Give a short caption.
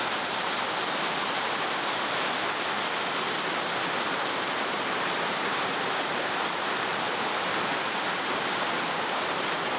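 Rain falling on a tin roof, heard from underneath it: an incredibly loud, steady hiss.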